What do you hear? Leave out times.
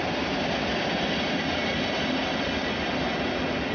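PKP Intercity electric multiple unit rolling slowly past the platform, with steady wheel and running noise and faint high tones over it.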